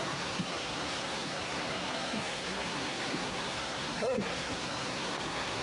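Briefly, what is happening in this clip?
Steady rushing of the Johanneswasserfall, a tall mountain waterfall.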